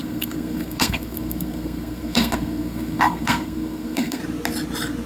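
Metal spoon clinking against a bowl of noodle soup while chili paste is stirred in: about eight short, sharp clicks at irregular intervals, the first one loudest.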